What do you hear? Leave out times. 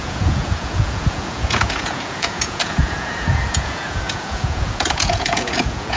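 Sharp plastic clicks and knocks as the seat of a Porta Bote folding boat is handled and fitted into the hull. They come irregularly.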